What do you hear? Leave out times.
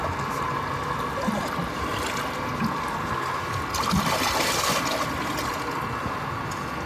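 Water sloshing and trickling against a boat's side as a hooked tarpon is held alongside.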